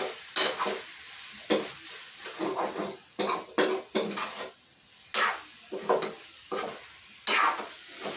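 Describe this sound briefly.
Metal spatula scraping and knocking against a metal kadhai as a beans and potato curry is stirred, over a steady sizzle of frying.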